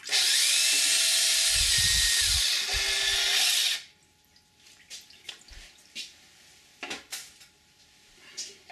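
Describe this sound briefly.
Power drill spinning a paint-stirring paddle in a plastic bucket of milky coolant, mixing the concentrate into water until the emulsion is uniform.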